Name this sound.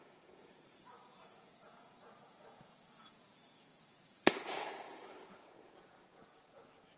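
gunshot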